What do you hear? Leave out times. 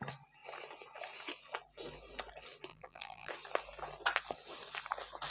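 A person chewing a mouthful of bread-wrapped food close to a clip-on microphone, with a steady run of short, crunchy clicks and wet mouth noises.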